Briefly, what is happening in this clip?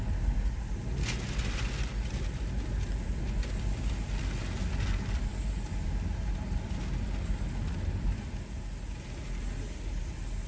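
Car driving along a rain-wet road: a steady low rumble of engine and tyres.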